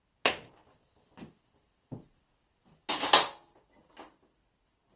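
A series of sharp metallic cracks and knocks as a puller breaks the taper-fit crankshaft sprocket of a 1955 Panther Model 100 engine free: one about half a second in, the loudest cluster about three seconds in, with smaller knocks between and after.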